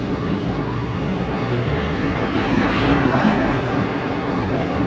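Steady road traffic and engine noise, swelling about three seconds in as a vehicle passes.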